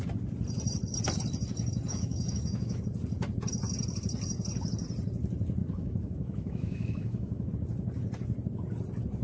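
A fishing reel's drag whining as a fish pulls line off, in two stretches with a short break, from about half a second in to about five seconds in. A steady low rumble lies underneath throughout.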